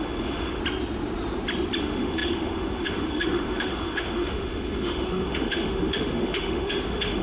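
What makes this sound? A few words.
woodpecker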